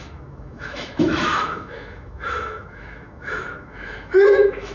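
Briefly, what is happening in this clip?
A series of knocks and clanks of barbell weight plates being handled, about seven in all, each with a short ringing tail that falls in pitch.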